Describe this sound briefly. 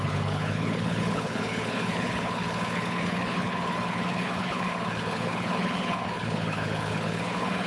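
Off-road SUV engines running hard under load while a Toyota 4Runner stuck in deep snow is pulled on a tow strap by a Mitsubishi Pajero Sport, with a wavering whine over the engine note.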